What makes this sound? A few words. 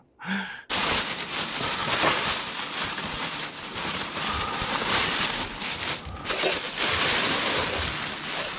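camp stove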